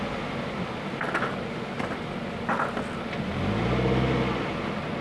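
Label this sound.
skateboard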